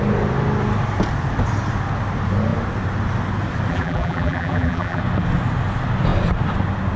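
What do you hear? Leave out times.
Steady traffic noise from a nearby freeway, a continuous low rumble and hiss, broken by a few short knocks.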